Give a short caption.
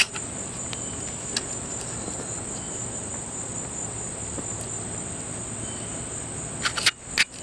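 Steady high-pitched insect chorus.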